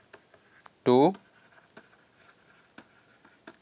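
Stylus writing on a tablet: faint, scattered light taps and scratches as words are handwritten, with one spoken word about a second in.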